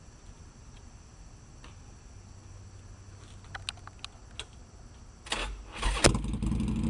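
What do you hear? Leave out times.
Harley-Davidson Sportster's air-cooled V-twin starting: a few faint clicks.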